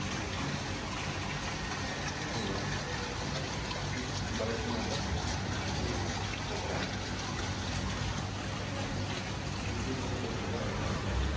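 Steady rushing noise with a low rumble underneath, even in level throughout.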